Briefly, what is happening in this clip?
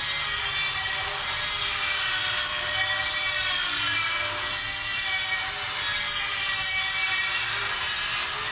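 Angle grinder grinding steel: a loud high whine over a harsh grinding rush, its pitch wavering slightly as the disc is worked against the metal.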